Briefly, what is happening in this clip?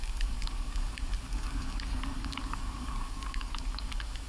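Scattered, irregular light taps and clicks.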